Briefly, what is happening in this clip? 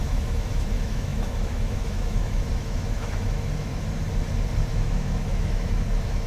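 City transit bus engine idling with a steady low rumble while the bus stands stuck in snow.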